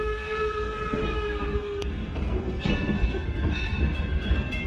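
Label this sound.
steam whistle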